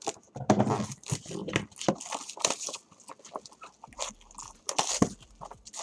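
Plastic shrink wrap crinkling and tearing as a sealed 2017 Topps Archives Signature Series baseball card box is opened by hand, with cardboard rubbing: irregular crackles and rustles.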